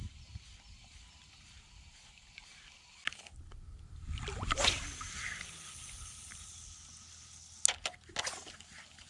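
A spinning rod being cast: a loud swish of the rod and line about halfway through, followed a few seconds later by a few sharp clicks from the spinning reel. A low steady rumble of wind and water runs underneath.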